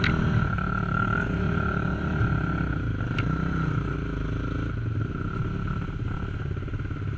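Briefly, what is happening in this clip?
Dirt bike engine running as it is ridden, rising and falling with the throttle, with stones clattering under the tyres and a steady high whine throughout.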